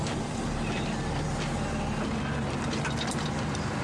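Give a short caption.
1991 Ford L9000 plow truck's diesel engine running steadily under load, heard from inside the cab, mixed with the noise of the plow and wing pushing snow and scattered short clicks and rattles.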